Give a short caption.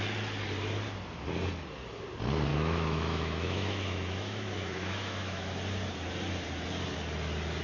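MAN off-road trial truck's diesel engine working under load, its note rising and falling as it is throttled up and down.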